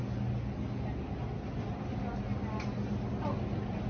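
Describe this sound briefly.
Indoor market ambience: a steady low machine hum under indistinct background chatter of shoppers.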